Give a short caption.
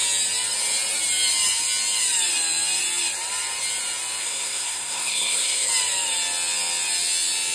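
Angle grinder with a cut-off disc cutting into the steel shell of a small compressor: a loud grinding hiss over the motor's whine, which bends in pitch as the load changes.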